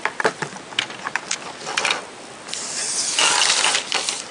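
Sharp clicks and taps of two iPod Touch players being handled and knocked against each other and the table, then a louder rustle of a paper sheet being moved, about three seconds in.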